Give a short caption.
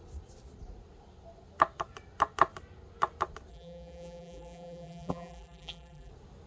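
Plastic measuring spoon clicking and tapping against a plastic mixing bowl and tub while thick cream is scooped and scraped off.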